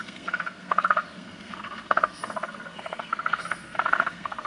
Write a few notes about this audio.
Recording of Spotted Grass Frogs in the Laratinga Wetlands at Mt Barker, South Australia. Recorded using Schoeps CCM4Lg & CCM8Lg in M/S configuration into a Sound Devices 702 CF recorder. Rycote/Schoeps blimp. Recorded at about 1:30 p.m. Wednesday 17th September 2008. Sunny, fine approx. 20 degrees C. This recording was for the Frog Survey that occurs every September. There is a road about 40 metres behind the microphones and at this time of the day there is a constant passing of cars & trucks. About 1.5 km further back is the South Eastern Freeway. The recording is a 'quiet' section of a much longer one.